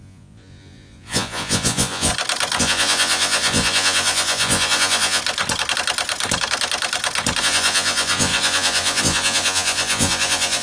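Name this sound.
model engine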